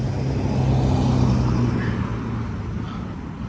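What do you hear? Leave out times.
A motor vehicle passing by.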